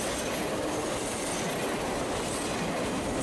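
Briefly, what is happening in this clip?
Triple Crown RoadRailer trailers rolling past close by on their rail bogies: a steady loud rumble of steel wheels on rail, with repeated clicks as the wheels cross rail joints and recurring high-pitched wheel squeals.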